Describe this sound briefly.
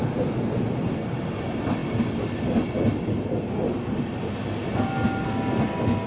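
A Deutsche Bahn InterCity train's coaches rolling steadily past along the platform, with a continuous rumble of wheels on rail and rapid small ticks.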